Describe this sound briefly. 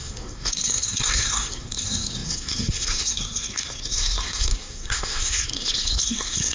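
Close-miked wet, crackling ASMR trigger sounds in a long run of short, irregular bursts.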